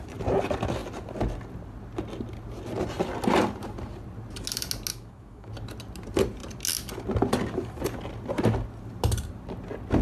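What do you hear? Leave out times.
Hands handling a cardboard model-kit box: scattered taps and knocks on the cardboard.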